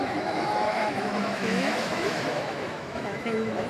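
People's voices talking over the rush of a passing car, whose noise is loudest about a second or two in and then eases.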